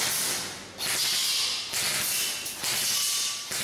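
Airsoft M4-style rifle firing two bursts of rapid fire: a short one, a brief break about a second in, then a longer one of about two and a half seconds.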